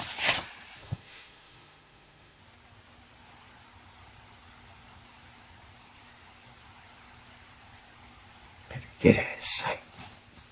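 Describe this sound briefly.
Paper pages of a comic book being handled and turned.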